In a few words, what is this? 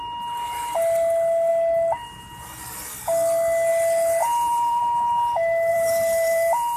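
level crossing siren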